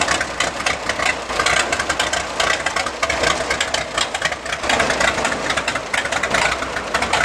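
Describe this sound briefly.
Parrett antique tractor's engine running steadily with a rapid, even firing beat as the tractor drives slowly on its steel wheels.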